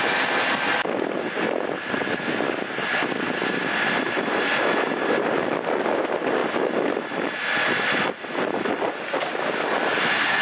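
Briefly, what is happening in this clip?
Fire engine's diesel engine and water pump running steadily at high revs, a loud even drone with faint steady tones, breaking off and resuming abruptly a few times.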